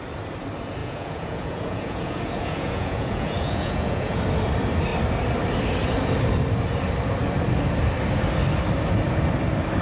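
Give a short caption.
An 11th-generation ISAP electric train pulling out of a station and picking up speed.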